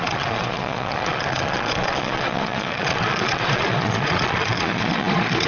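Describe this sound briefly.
Model Glacier Express train of the Rhaetian Railway, hauled by a red electric locomotive, running on the layout's track.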